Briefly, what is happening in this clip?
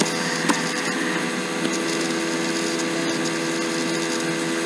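Steady electrical hum.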